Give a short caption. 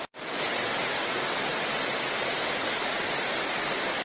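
Mountain waterfall and rocky stream rushing steadily.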